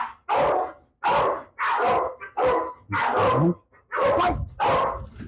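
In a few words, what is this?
dog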